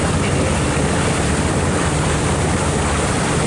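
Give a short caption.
Boat engine running steadily, with a constant rush of water along the hull and wind on the microphone.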